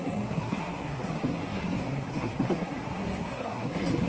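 Steady running noise inside a JR 117 series electric train car at speed: a continuous rumble of wheels on rail, with voices in the car over it.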